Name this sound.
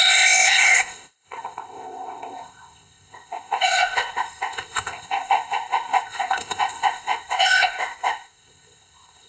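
chicken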